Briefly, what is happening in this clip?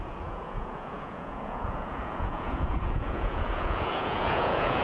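Boeing 787-9's GEnx-1B turbofans on final approach passing low overhead.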